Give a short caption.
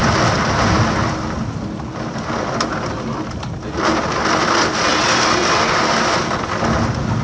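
Heavy rain pouring down steadily in a severe thunderstorm.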